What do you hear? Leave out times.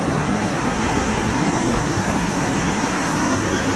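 Busy city-street traffic.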